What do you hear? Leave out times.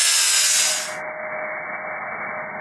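DeWalt circular saw cutting along the edge of a 3/4 inch tongue-and-groove OSB board, trimming off the tongue.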